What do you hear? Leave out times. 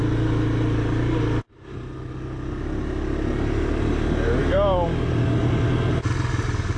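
A motorcycle engine running, its revs rising and falling, in separate clips joined by abrupt cuts.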